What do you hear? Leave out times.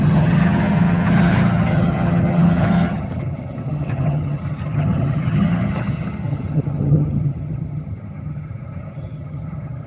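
Duramax 6.6-litre turbodiesel V8 of a Chevrolet pickup held at high revs in a burnout, with a hiss of tyres spinning on gravel and dirt.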